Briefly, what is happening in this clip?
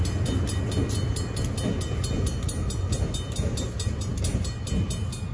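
Grade-crossing bell ringing rapidly over the low rumble of a diesel switcher locomotive pulling passenger cars across the crossing.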